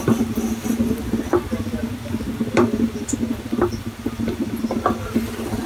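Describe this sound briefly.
Wooden spatula stirring and turning nearly cooked polao rice in a pan: soft scraping and rustling of grains with scattered light clicks against the pan. The rice's cooking water has cooked off.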